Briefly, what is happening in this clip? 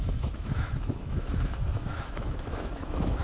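Wind rumble on a GoPro Hero 8's microphone and tyre noise from a mountain bike ridden over grass.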